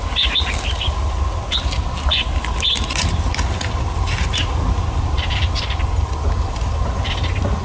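Small birds chirping in short, scattered calls, with a few sharp clicks of a freshwater mussel shell being handled on gravel around the middle.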